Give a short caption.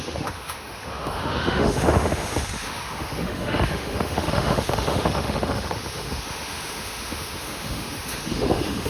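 Wind buffeting the microphone in irregular gusts, over traffic on a snowy road.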